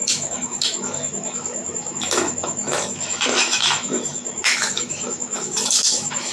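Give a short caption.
Close-up eating sounds: a person chewing and smacking her lips while eating rice and kadhi curry by hand, with fingers mixing the rice into the curry on a plate. Sharp, irregular clicks and smacks are scattered through.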